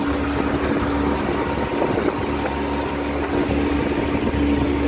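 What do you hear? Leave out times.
Passenger boat's inboard engine running steadily, a constant hum with a low drone beneath, with wind buffeting the microphone.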